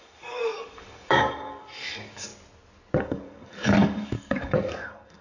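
Several sharp knocks and clatters in a small room, the loudest about a second in and around three and a half seconds in, with faint voices between them.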